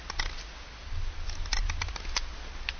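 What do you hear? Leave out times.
Fieldmaster bushcraft knife whittling a wooden stick: a run of short, sharp cuts and scrapes as a notch is carved, over a low rumble.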